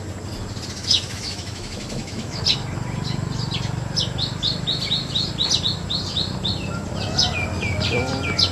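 Small birds chirping: runs of short high chirps, with a quick series of falling notes near the end.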